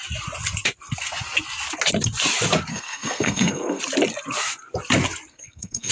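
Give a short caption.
Sea water sloshing against a small boat's hull.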